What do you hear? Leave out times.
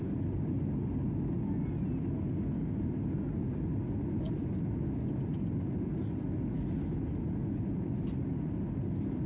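Steady low roar of a Boeing 737-900ER in flight, heard inside the cabin at a window seat over the wing: engine and airflow noise, loud and unchanging.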